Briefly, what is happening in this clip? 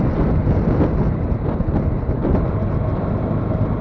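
Motorcycle riding noise heard from the rider's seat: a steady rush of wind and engine at highway speed.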